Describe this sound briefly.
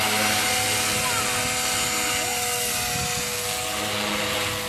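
Radio-controlled Chase 360 helicopter flying overhead, its rotor and motor running with a steady hum and whine.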